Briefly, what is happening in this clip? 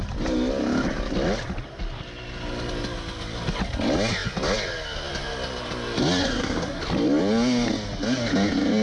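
Enduro dirt bike engine, close up from a helmet-mounted camera, revving up and dropping back again and again as the throttle is worked and gears are shifted along a twisting trail.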